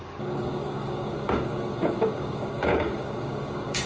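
A Heineken beer can being handled and opened: four sharp metallic clicks and knocks, roughly a second apart, over a steady low hum.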